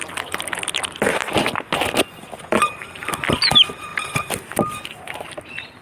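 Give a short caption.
Otter pup eating fish pieces from a glass plate: its teeth and the plate knock and clink on the table, with wet chewing.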